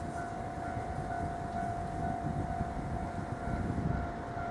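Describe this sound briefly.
Rail-yard sound: a low rumble.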